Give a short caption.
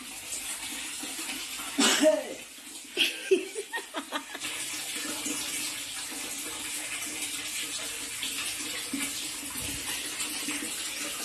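Tap water running and splashing steadily into a large plastic basin while dishes are washed by hand.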